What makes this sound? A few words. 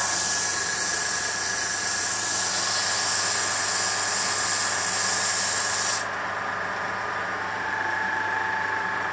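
hand saw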